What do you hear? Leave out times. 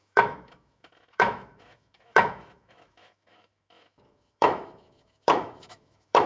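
Mallet striking a wooden log, driving it down into its groove to seat it.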